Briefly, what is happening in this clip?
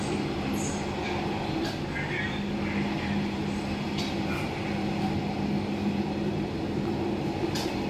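Kanpur Metro train running, heard from inside the carriage: a steady rumble of running noise with a constant low hum and a few light clicks.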